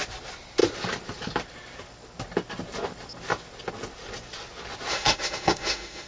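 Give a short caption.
Mailed packages being opened by hand: cardboard and plastic packaging rustling and tearing, with scattered clicks and a few sharp knocks.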